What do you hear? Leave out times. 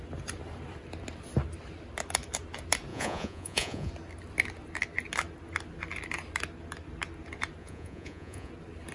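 Miniature Pinscher puppy chewing on a white plastic spoon: faint, irregular clicks and scrapes of his teeth on the plastic, a few of them louder.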